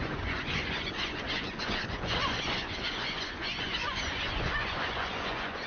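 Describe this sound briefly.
A large flock of black-headed gulls calling and flapping all at once as they crowd in to feed, a dense, steady mass of many overlapping short cries and wingbeats.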